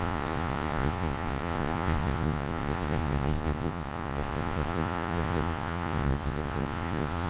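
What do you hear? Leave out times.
Steady road noise of a car driving along: tyre and engine hum with a low drone, broken by a few brief clicks.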